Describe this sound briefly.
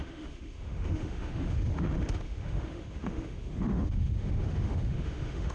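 Mountain bike descending a dirt trail at speed: tyres on dirt and the bike's chain and frame rattling and knocking over bumps, with a low wind rush on the helmet-mounted microphone.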